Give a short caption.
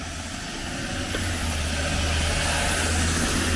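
A car passing along the road.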